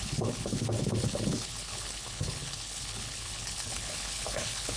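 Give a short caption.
Diced zucchini sizzling in olive oil in a frying pan, a steady hiss.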